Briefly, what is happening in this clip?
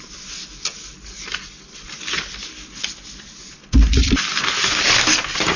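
Hands handling a MacBook Pro's cardboard box and packaging.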